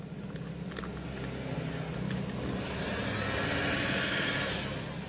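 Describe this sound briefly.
Road traffic passing: a steady low engine hum.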